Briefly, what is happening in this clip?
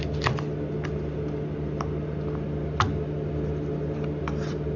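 Chef's knife cutting through raw chicken and striking a plastic cutting board.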